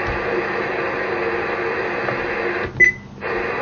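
Whistler TRX-2 scanner's speaker putting out steady radio static with the squelch set too low to shut it off. About three seconds in, a short high keypress beep, then a brief cut-out before the hiss returns.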